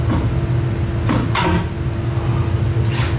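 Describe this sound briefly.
Scattered metal clanks and knocks from work on a biogas plant pump, over a steady low machine hum.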